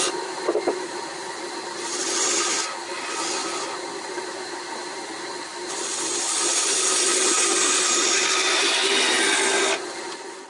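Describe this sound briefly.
Turning tool cutting a spinning magnolia blank on a wood lathe: surges of hissing cutting noise as the tool is pushed in and eased off, over the lathe's steady hum.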